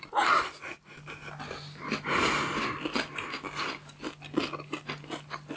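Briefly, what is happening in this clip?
Close-miked chewing of chocolate candy bars: a run of small wet clicks and smacks from mouths working the food.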